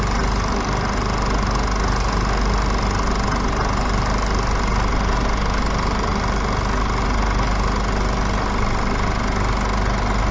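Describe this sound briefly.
Cine film projector running steadily, its mechanism giving an even, rapid mechanical whirr over a constant hum.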